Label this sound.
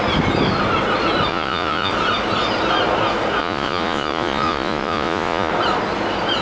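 bird flock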